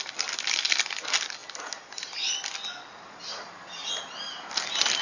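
Clear plastic bag crinkling as it is handled and turned over in the hands, loudest in the first two seconds and again near the end. In the quieter middle stretch a few short bird chirps come through.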